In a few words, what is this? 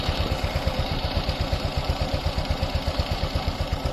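scooter engine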